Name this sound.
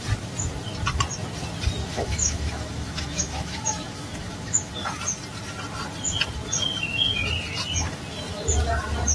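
bird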